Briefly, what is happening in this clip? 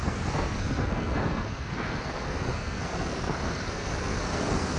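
A 150 cc scooter engine running with road and wind noise while riding in city traffic.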